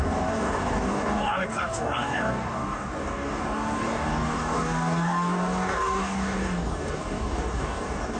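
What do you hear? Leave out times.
Ferrari 360 Spider's 3.6-litre V8 engine under way, its pitch climbing with the revs and falling back again and again as the F1 paddle-shift gearbox changes gear.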